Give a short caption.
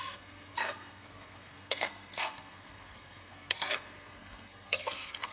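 Minced pork sizzling in oil in a wok while a utensil stirs it, scraping and knocking against the pan at irregular intervals, a few of the strikes ringing briefly.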